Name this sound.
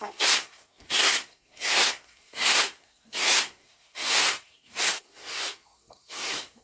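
broom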